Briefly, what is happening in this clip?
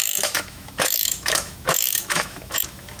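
Socket ratchet wrench clicking in quick repeated strokes as a bolt is turned.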